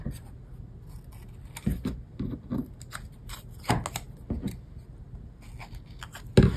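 Scissors snipping paper while trimming a small paper label: a scattering of short, separate snips, the loudest ones near the end.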